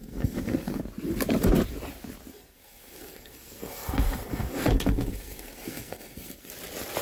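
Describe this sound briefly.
A cloth and gloved hands rubbing and wiping a black leatherette vehicle seat, with several sharp knocks and thumps as the seat and its fittings are handled.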